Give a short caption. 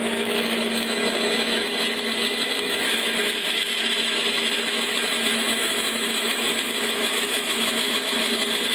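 Band saw running steadily while a small piece of wood is fed through the blade and cut. Its motor hum and blade noise stay steady, with slight shifts in tone as the blade meets the wood.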